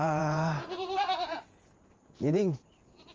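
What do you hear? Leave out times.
Domestic goat bleating several times.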